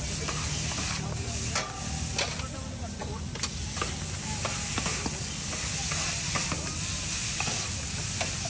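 Metal spatula scraping and clinking on a hot iron tawa griddle as fried chicken is scooped up, with irregular sharp clacks over a steady sizzle.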